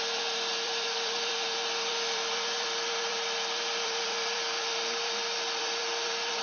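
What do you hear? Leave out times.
A 1-horsepower router spindle on a CNC router runs at full speed with a steady high whine. Its 1/8-inch end mill is cutting a 6 mm deep slot through PVC board.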